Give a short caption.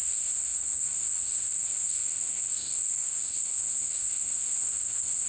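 Steady high-pitched chorus of crickets and other insects.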